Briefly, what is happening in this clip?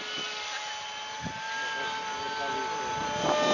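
Radio-controlled model airplane's motor and propeller whining steadily in flight overhead, several tones at once that drift slowly in pitch.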